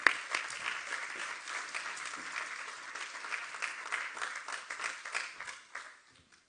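Audience applauding, starting suddenly and dying away about six seconds in.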